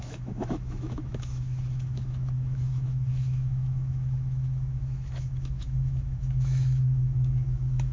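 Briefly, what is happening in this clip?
Plastic heater blower motor and fan housing parts being handled and fitted together.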